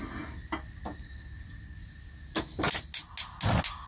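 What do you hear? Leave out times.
Gas cooktop's spark igniter clicking as the burners are lit.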